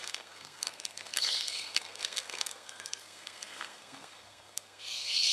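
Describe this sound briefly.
Thin plastic bag crinkling and rustling in bursts as spoonfuls of bait are pushed into it.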